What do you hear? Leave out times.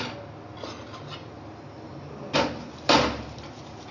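Steel spoon clinking and knocking against a tawa griddle while a paratha is flipped and pressed: a few scattered knocks.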